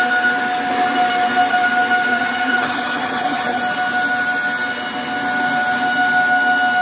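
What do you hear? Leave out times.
CNC router spindle running with a steady high whine as its cutter carves patterns into a hardwood panel, with the hiss of the bit cutting the wood.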